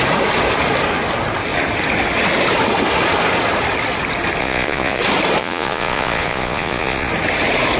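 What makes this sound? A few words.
water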